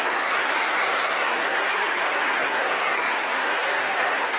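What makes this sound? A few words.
applause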